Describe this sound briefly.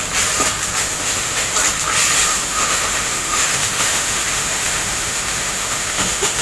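Ground onion paste with ginger-garlic paste sizzling in hot oil in a steel pan, with many small crackling pops: it is frying until its raw smell is gone.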